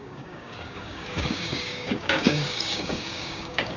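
A glass storm door being opened, its latch and frame giving a few sharp clicks and knocks, over a rising rush of outdoor noise.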